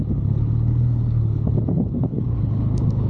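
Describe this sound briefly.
Benelli 502C's 500 cc parallel-twin engine running steadily at low revs.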